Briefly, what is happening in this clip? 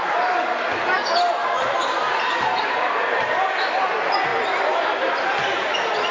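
A basketball dribbling on a hardwood gym floor, with short high sneaker squeaks, over the steady chatter of a large crowd in a gymnasium.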